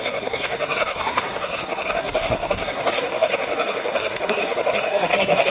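Garden-railway model steam locomotive running with a fast, even chuffing beat that grows louder as the train comes out of the tunnel and approaches.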